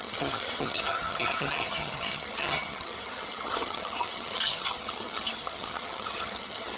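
Brass plates and bowls clinking and scraping under fingers as food is eaten by hand: scattered light clicks and taps, with one louder knock about two and a half seconds in.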